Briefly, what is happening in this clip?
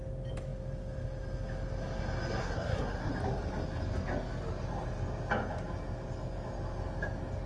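CH-47 Chinook helicopter's twin turboshaft engines and tandem rotors running on the ground, heard from a video soundtrack played over a classroom loudspeaker. It is a steady low rumble with a steady whine, growing slightly louder, and a few faint clicks.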